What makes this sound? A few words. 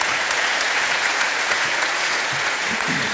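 audience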